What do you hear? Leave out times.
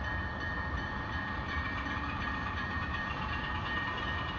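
N scale model diesel switcher locomotive running slowly along the track.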